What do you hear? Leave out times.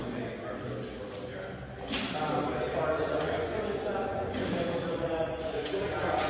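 Indistinct voices echoing in a large gym hall, broken by a few short clanks from a loaded barbell's plates as the lifter cleans it.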